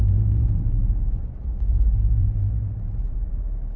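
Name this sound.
rumble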